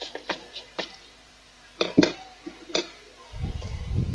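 Light clicks and taps of a plastic headphone earcup and a small screwdriver being handled as the earcup is opened. Two sharper clicks come about two seconds in and another a second later, then a low rustling rumble of handling starts past the three-second mark.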